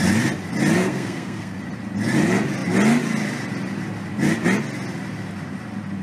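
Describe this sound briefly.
Car engine idling with a series of short throttle revs, each a quick rise and fall in pitch.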